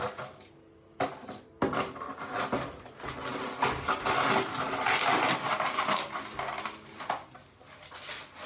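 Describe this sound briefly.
A broom sweeping a pile of shattered glass from a broken shower sliding door across a tiled floor into a plastic dustpan.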